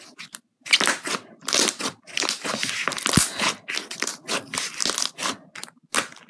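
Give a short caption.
Thick, glossy slime being squeezed, poked and stretched by hand, giving runs of quick sticky crackles and popping clicks.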